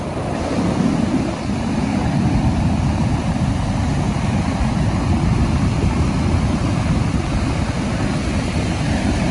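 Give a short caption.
Ocean surf breaking and washing up a sandy beach: a continuous deep rush that swells and eases as each wave comes in.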